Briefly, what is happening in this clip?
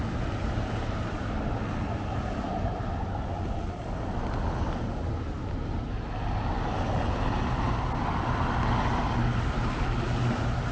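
Road traffic on a wet city boulevard: cars and trucks passing steadily, with a constant low rumble and tyre hiss.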